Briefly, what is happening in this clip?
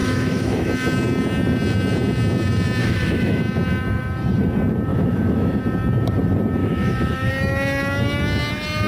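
Model airplane's MDS-61 nitro glow engine screaming at high revs in flight, a high, strongly pitched note that climbs and falls several times as the plane passes and manoeuvres, with a rushing noise underneath.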